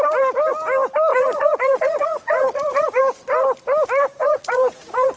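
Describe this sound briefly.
Beagles baying in a fast run of short, high yelps, overlapping in places, which hounds give while running a rabbit's scent trail.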